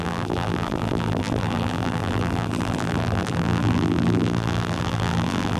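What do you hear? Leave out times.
A vehicle engine idling steadily.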